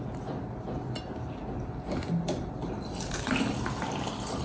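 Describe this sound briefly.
Fingers pulling apart a boiled king crab's body and shell: wet tearing and picking of the meat.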